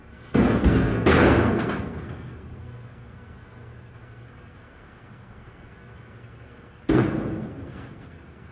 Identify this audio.
VEHMisc garbage truck collecting stuff tk SASSMKH8020
A truck arrives to pick up the garbage/recycling. It empties the bins and then drives away.
Microphones: Sennheiser MKH 8020 in SASS
Recorder: Sound Devices 702t
bang, city, crash, engine, field-recording, garbage, life, loud, metal, noise, street, truck, urban